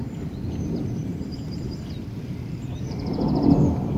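Thunderstorm ambience: a low rumbling noise with small birds chirping high above it, a quick trill among them. About three seconds in, the low rumble swells louder as thunder builds.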